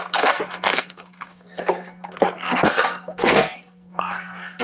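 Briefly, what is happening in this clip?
A Harley-Davidson Street Glide's seat being set back on and pressed into place by hand.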